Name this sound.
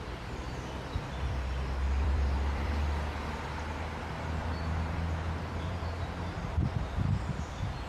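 train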